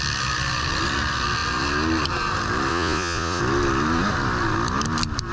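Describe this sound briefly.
Motocross bike engine heard from onboard, its note rising and falling again and again as the throttle is worked over a rutted sand track.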